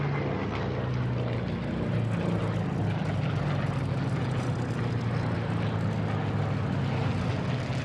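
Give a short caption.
Several Supermarine Spitfires flying past in a tail chase, their V12 piston engines running loud and steady, with the engine note dropping in pitch each time one passes.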